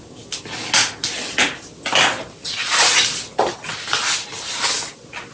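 Heavy cardstock being folded and creased by hand with a bone folder: a series of about eight short scraping and rustling strokes of paper under the tool and hands.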